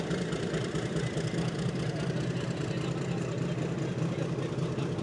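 Diesel locomotive engine running steadily at close range, a constant low hum.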